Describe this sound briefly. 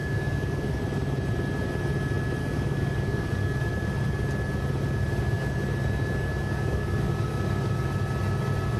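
Helicopter heard from inside the cabin on its landing approach.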